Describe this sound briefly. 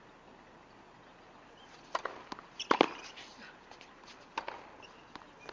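Tennis rally on a hard court.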